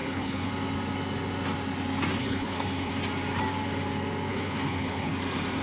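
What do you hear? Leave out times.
Hydraulic excavator's diesel engine running steadily.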